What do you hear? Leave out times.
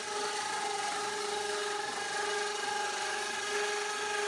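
Rack beam roll forming machine running, with steel strip feeding through its roller stations: a steady mechanical drone with a whine of several held tones.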